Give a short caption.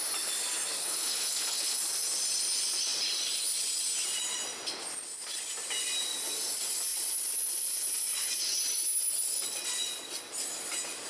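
BNSF intermodal freight train rolling past, a long string of highway trailers on flatcars. Its wheels squeal in high, drawn-out tones over the steady rumble and clatter of the cars.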